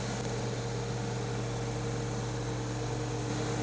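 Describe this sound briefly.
1975 Amana Radarange RR-6W microwave oven running: a steady hum over an even rush of air noise.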